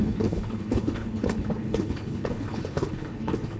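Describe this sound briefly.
Mountain coaster cart running unbraked down its steel rails: a steady rolling hum from the wheels, with frequent clicks and clacks from the track.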